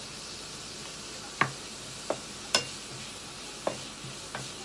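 Vegetables sizzling in oil in a frying pan while a wooden spatula stirs them, knocking sharply against the pan about five times.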